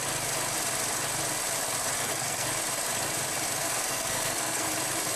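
2012 Chevy Cruze 1.4-litre turbo four-cylinder idling steadily while running very lean, with a lean fault code (P0171) and a faulty MAP sensor reading.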